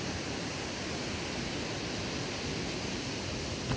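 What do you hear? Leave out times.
Ocean surf breaking on the shore, a steady rushing wash that swells and eases gently.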